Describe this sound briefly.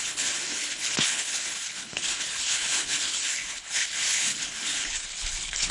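Soft rustling with a few sharp clicks or cracks.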